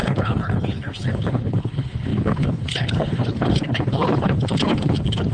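Strong wind buffeting the microphone with a heavy, low rumble, and a woman's voice talking through it.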